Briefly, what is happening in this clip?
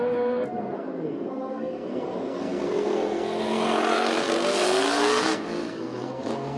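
Honda-powered Dallara IndyCar's 2.2-litre twin-turbo V6 held at high revs while the car spins donuts, the pitch sagging slightly. After a cut a racing engine drops in revs.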